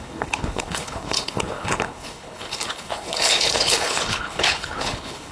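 Soft plastic tortilla packet crinkling as a tortilla is pulled out of it, mostly about halfway through. Before it, light scattered clicks and taps of food being handled on the kitchen bench.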